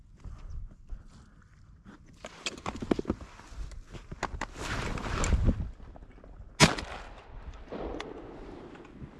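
Dry marsh grass and blind cover rustling as a hunter moves and swings a shotgun up, then a single shotgun shot about six and a half seconds in, fired at a small diving duck, a ring-necked duck.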